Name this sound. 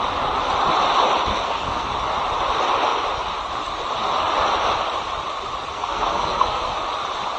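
waves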